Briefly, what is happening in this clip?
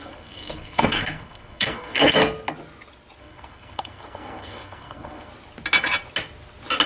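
Hand threading a brass fitting with a pipe-thread die in a die stock: irregular metallic clicks and clinks from the die stock, chuck and wrench, with short spells of scraping as the die cuts.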